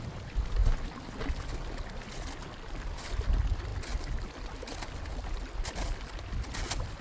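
Low rumbling with scattered sharp cracks and pops: ice on the Greenland ice sheet fracturing as a meltwater lake drains through it.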